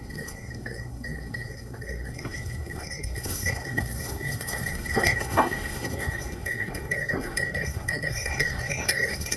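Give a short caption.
Bells on the dogs' collars ringing and jingling as they move.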